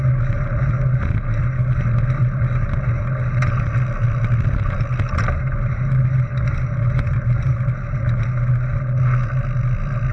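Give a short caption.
Mountain bike rolling over a dirt-and-gravel track: a steady low rumble of tyres and wind, with a few sharp clicks and rattles from the bike going over bumps.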